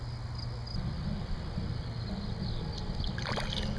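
Small bass splashing at the pond surface as it is reeled in, with a short burst of splashing about three and a half seconds in over low rustling handling noise. Crickets chirp faintly underneath.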